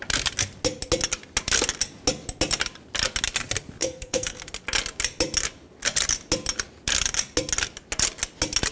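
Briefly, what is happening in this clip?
Torque wrench ratcheting on wheel lug nuts: short runs of rapid metallic clicks, repeated one nut after another, as the nuts are tightened to 76 foot-pounds.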